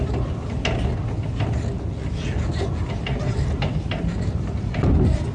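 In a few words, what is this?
car jack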